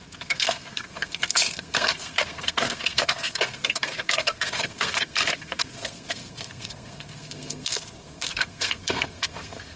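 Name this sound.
stones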